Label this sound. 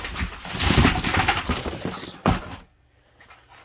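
cardboard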